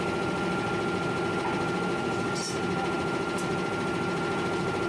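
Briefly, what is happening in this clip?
Forging machinery running with a steady drone.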